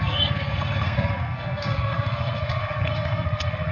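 An engine running steadily, a low, finely pulsing rumble with a faint steady hum above it.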